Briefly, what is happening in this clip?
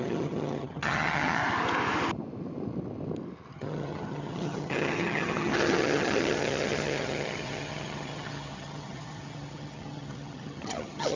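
Small motor scooter engine running while riding, with wind and road noise. The sound changes abruptly several times along the way, as at cuts between shots.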